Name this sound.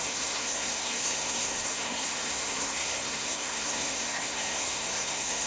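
running water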